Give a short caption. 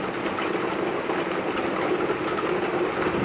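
Steady summer rain falling on leafy trees and bushes, an even hiss with no distinct drops standing out.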